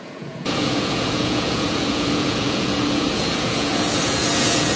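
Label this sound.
table saw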